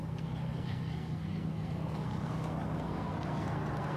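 Steady low engine hum under a faint rushing noise, with a few faint light ticks.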